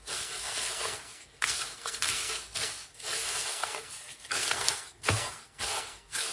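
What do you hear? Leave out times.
A hand rubbing oiled fine semolina for couscous against the sides of a plastic bowl, working the oil into the grains.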